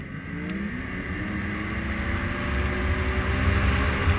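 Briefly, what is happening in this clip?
Snowmobile engine revving up and down in pitch.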